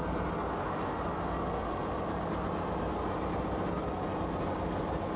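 A packed concert crowd cheering and yelling, a dense loud din over a steady low bass drone from the PA, overloading the microphone.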